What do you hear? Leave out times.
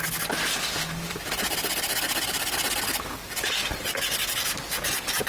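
Hand nail file rasping along the sides of a gel-coated nail in back-and-forth strokes with brief pauses.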